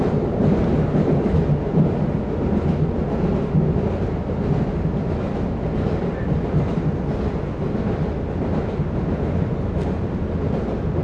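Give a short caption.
MBTA Blue Line subway car running along the track, with a steady rumble and wheels clicking over rail joints.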